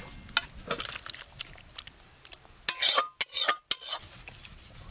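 A metal spatula scraping and clinking against a metal wok (kadai) while a thick potato and pointed-gourd curry is stirred and scraped out. About three seconds in come several loud metal clanks that ring briefly, as the wok is tipped over a steel serving bowl.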